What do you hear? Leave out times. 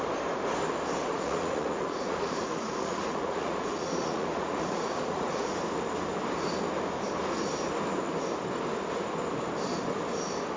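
Kyiv metro train running through a tunnel, heard from inside the carriage: a loud, steady rumble of wheels on rail.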